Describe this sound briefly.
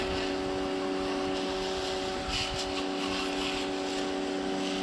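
Powerworks 1700 PSI electric pressure washer running, its motor and pump giving a steady hum.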